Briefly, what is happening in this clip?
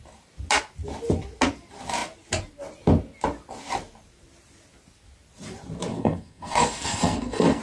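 Bread dough kneaded by hand in a metal basin.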